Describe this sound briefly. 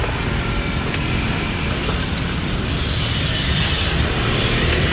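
Steady mixed noise: a low rumble of street traffic together with the hiss of banana cakes frying in a pan on a portable gas stove.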